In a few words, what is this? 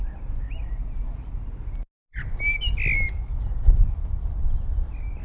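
bird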